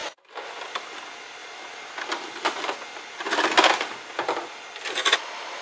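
Crane chain and hook clinking and rattling in several short metallic bursts, loudest about three and a half seconds in, as rigging is attached to a wrecked van.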